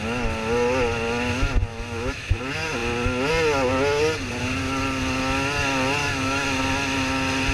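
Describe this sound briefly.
2009 KTM EXC 125's two-stroke single-cylinder engine running hard under the rider.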